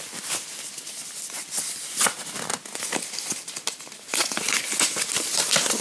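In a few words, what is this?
paper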